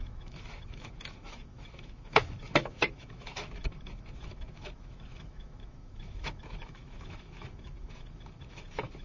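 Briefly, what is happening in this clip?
Scattered sharp clicks and taps over a faint low hum, heard through a parked RC buggy's onboard camera.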